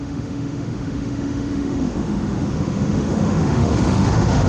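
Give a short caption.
A motor vehicle engine running and growing steadily louder.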